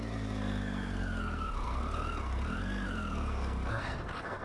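Triumph Tiger 800's three-cylinder engine running as the motorcycle rides over a gravel track, its pitch sinking at first and then rising and falling with the throttle, under a steady rushing noise.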